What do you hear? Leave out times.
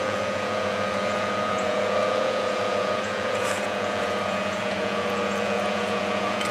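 A steady mechanical hum throughout.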